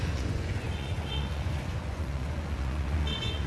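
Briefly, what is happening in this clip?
Carrier inverter air conditioner's compressor running, a steady low humming heard through the unit's rear vent grille, the sign that the compressor has started.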